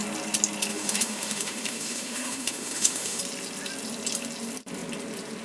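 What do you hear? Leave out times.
Quail eggs frying in oil on an electric griddle pan: a steady sizzle dotted with many small crackles and pops.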